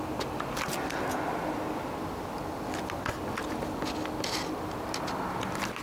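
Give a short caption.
Scattered sharp clicks and scuffs from handling and movement.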